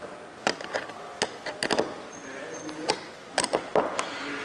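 Small ring spanner tightening the hex nuts on a wiring terminal block: about nine sharp metallic clicks as the spanner is fitted to and turned on the nuts, some in quick pairs.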